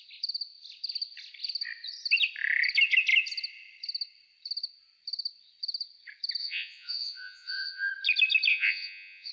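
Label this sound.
cricket, birds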